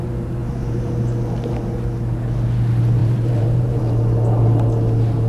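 A steady low mechanical hum with a few even overtones, growing slowly louder through the second half.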